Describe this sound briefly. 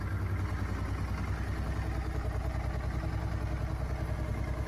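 Honda NT700V Deauville's 680 cc V-twin engine idling steadily.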